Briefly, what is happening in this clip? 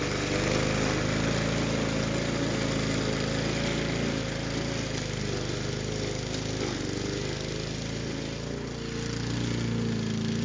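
Walk-behind gas rotary lawn mower running while cutting tall ragweed, its engine pitch wavering slightly.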